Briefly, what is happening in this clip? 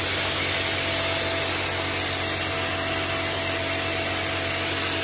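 Motor-driven spray equipment running with a steady rushing hiss and a constant whine while chrome solution is sprayed.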